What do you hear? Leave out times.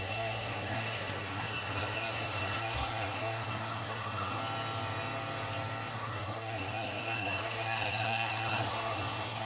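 Steady electrical mains hum with a faint even hiss underneath, unchanging throughout.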